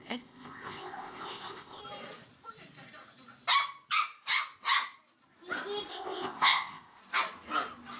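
Small dog barking: a quick run of four sharp barks about halfway through, then a few more near the end.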